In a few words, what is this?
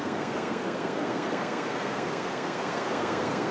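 surf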